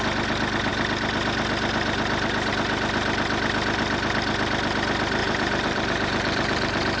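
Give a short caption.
Engine of a small river passenger boat running steadily at low cruising speed, a continuous even drone with a fine regular beat.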